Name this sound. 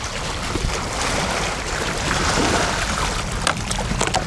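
kayak paddling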